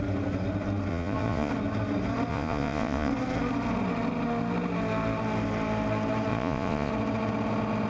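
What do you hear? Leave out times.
DJI Phantom quadcopter's motors and propellers buzzing steadily in flight, several pitches that drift slightly up and down, heard close up from the camera carried on the drone.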